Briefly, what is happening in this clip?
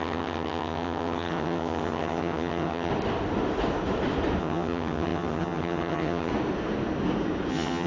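Pullman Standard R46 subway car running through a tunnel, heard from inside the car.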